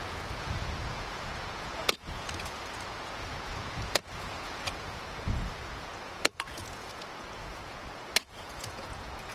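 Five chopping blows about two seconds apart: a long-handled blade biting into the charred roots of a burnt-out mimosa stump to split them. Steady wind noise runs underneath.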